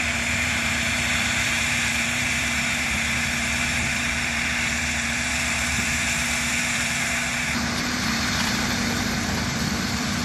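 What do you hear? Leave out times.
Engines of heavy rail-work equipment, a track maintenance machine and a Case backhoe, running steadily with a constant low drone.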